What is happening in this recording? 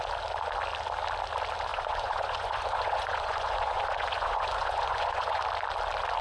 Sound effects > Natural elements and explosions
I have captured boiling water with a ZOOM H1 field recorder.
Bubbles, Water